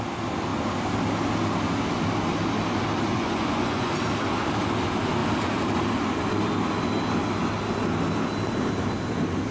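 A tram running past on its rails: a steady rolling rumble of wheels on track with a low hum under it.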